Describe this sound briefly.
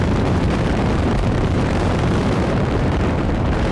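Loud wind rushing over the microphone of a camera flying under an open parachute canopy.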